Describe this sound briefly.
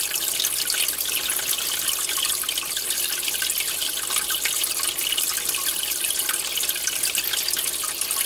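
Aquarium water bubbling and trickling steadily, a continuous fine crackling hiss of bubbles and running water.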